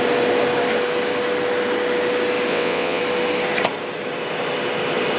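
Vacuum cleaner with its filters removed running steadily, a whine over the rush of air drawn through the attached plastic-pipe bazooka. About four seconds in a single sharp click, after which the whine drops away and the rush continues.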